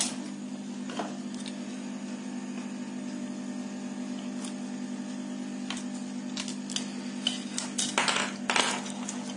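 Small plastic clicks and light clatter as a Realme Bluetooth neckband earphone's glued housing is worked off by hand to expose the battery, with a louder run of clicks about eight and a half seconds in. A steady low hum runs underneath.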